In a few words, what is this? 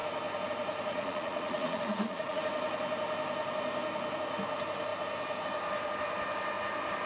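lathe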